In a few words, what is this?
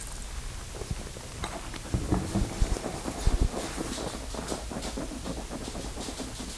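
drinking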